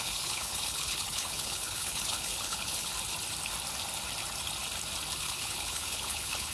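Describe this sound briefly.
Small stream trickling and washing over rocks, a steady even rush of water.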